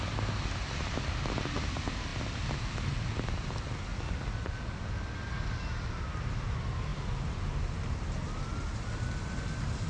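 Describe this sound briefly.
Heavy rain hissing over city traffic.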